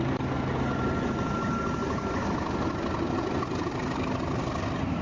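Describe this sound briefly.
Diesel train engines. First a first-generation Class 101 diesel multiple unit idling steadily.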